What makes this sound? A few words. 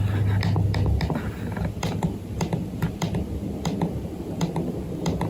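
remote control buttons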